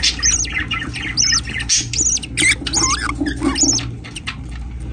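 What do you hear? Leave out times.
Budgerigars chirping.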